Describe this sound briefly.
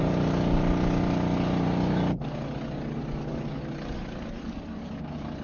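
An engine running steadily, heard across several abrupt film splices where the sound drops away and comes back. It fits the pump engine of a fire tender driving the hoses at a burning semi-trailer.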